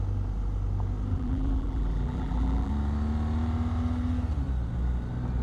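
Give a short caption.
A BMW GS motorcycle's flat-twin engine running while the bike is ridden along a road.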